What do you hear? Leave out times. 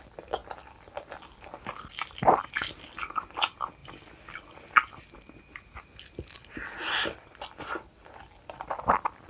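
A person chewing and smacking mouthfuls of rice, dal and vegetable curry eaten by hand. The sounds are irregular short clicks and soft wet squelches, with fingers mixing the rice on the plate.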